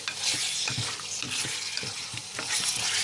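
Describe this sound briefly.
Mutton pieces sizzling in hot oil in an aluminium pot, stirred with a wooden spoon that scrapes and knocks against the pot.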